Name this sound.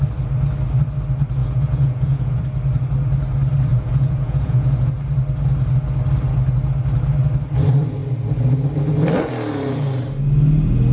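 car engine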